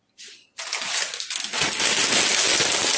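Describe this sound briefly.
Dried anchovies sizzling in hot olive oil in a steel wok: loud hissing surges as handfuls drop in, settling to a quieter crackle as they are stirred with a wooden spatula.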